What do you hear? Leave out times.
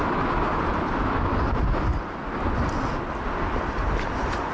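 Road traffic on a town street.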